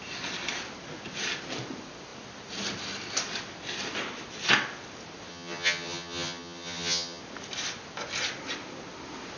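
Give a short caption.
A piece of wood scraping along fresh grout joints between gypsum imitation-stone tiles, taking off the excess grout: a run of short, irregular scrapes.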